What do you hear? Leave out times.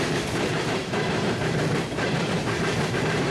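Loaded freight cars of a trash train rolling past.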